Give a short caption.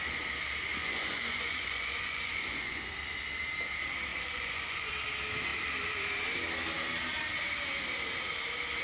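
MJX F647 micro RC helicopter, a 22 cm single-rotor fixed-pitch model, in flight: the steady high whine of its small electric motors and rotor.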